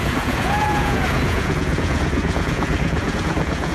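Helicopter rotors chopping steadily, with wind buffeting the microphone. A short high-pitched call rises and falls about a second in.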